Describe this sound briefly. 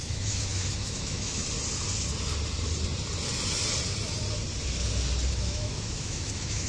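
Norfolk Southern intermodal train's double-stack well cars rolling slowly past at close range: a steady low rumble of steel wheels on rail with a hiss over it and a few faint clicks.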